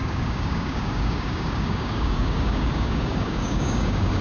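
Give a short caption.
Single-deck diesel buses, Alexander Dennis Enviro200 MMCs among them, running past and pulling in with engine drone over street traffic.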